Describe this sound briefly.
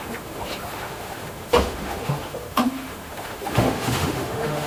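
Small waves lapping against an aluminum boat hull, with a few short slaps and knocks of water on the hull.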